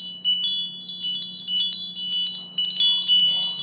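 High tinkling chimes: many bell-like notes struck in quick succession and ringing over one another, above a low steady hum.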